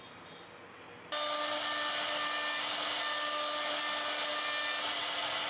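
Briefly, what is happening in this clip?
Spindle of a 1325 CNC router carving a design into a wooden panel: a loud, steady machine whine under a low hum, with whistling tones that come and go as the bit cuts.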